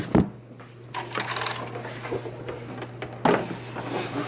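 Camera handling noise: two sharp knocks as the camera is set down on a table, then muffled rustling and shuffling with another knock about three and a half seconds in. A steady low hum runs underneath.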